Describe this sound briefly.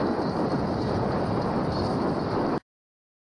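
Heavy wind buffeting on an action camera's microphone while riding a bicycle at about 25 mph.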